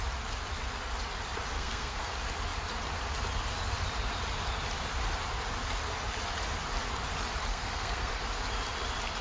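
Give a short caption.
Steady rain pattering on a van's roof and windows, heard from inside.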